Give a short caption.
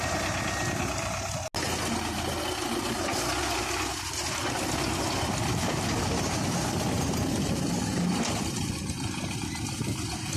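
Belarus MTZ-50 tractor's four-cylinder diesel engine running while it works its front loader, the engine note rising and falling in loudness.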